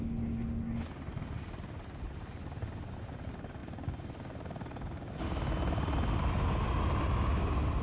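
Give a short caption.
Military helicopter rotors and engine, edited in three shots: first a steady cabin drone with a low hum.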